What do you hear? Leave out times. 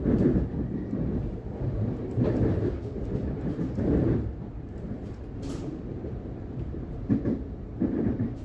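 Interior noise of a Siemens Nexas electric train running along the line: a steady low rumble of wheels on rail.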